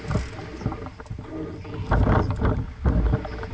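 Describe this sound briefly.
Water lapping and slapping against the hull of a small single-handed sailboat moving slowly, in irregular splashes and knocks, louder in a few stretches.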